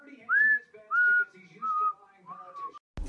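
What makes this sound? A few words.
whistling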